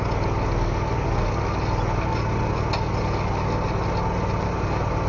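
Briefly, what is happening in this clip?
Homemade mini tractor's engine running steadily under load while it pulls a single-bottom moldboard plow through the soil.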